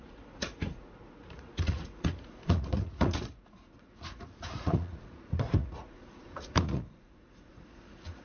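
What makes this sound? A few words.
thumps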